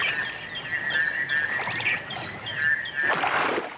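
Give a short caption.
Wild birds chirping over a steady high trill.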